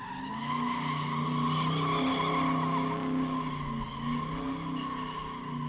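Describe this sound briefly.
Car engine held at high revs in a burnout, its note rising and falling with the throttle while the spinning tyres squeal.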